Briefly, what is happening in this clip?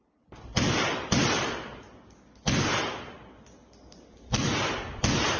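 AK-47-type rifle mounted on a robot dog firing single shots.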